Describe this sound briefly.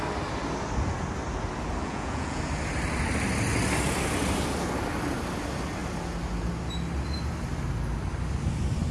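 Road traffic.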